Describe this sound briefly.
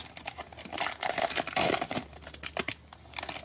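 A Topps Chrome trading-card pack's foil wrapper being torn open and crinkled by hand.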